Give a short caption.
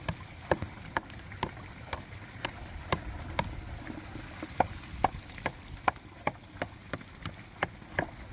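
A steel hammer striking and chipping the thick ice built up on a pond waterfall.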